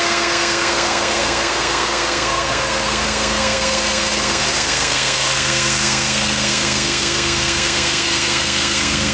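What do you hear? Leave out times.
Ural-375 truck's V8 engine working hard under load on a hill climb.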